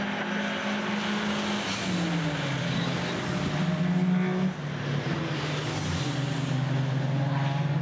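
Sports saloon race cars driving past at racing speed one after another, their engines loud and steady, the engine notes shifting in pitch as each car goes by.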